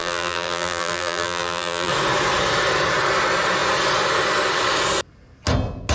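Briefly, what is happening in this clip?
A gas torch roaring steadily as it heats the seized hoist-cylinder push rod fitting. It cuts off suddenly.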